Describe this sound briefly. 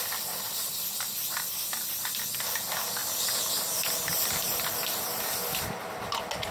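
A few clicks and taps.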